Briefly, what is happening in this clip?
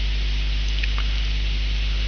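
Steady low electrical hum and faint hiss of the recording's background (room tone).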